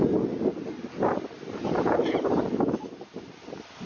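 Wind buffeting an outdoor microphone: a loud, uneven rumble that rises and falls in gusts.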